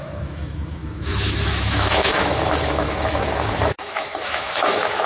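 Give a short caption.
Raw chana dal masala vadas dropped into hot oil and deep-frying.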